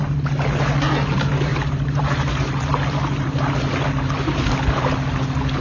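Wind on the microphone and shallow sea water moving around wading legs, over a steady low hum.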